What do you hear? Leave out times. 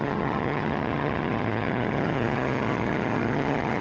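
Hobby stock dirt-track race car's engine heard onboard, running at steady high revs.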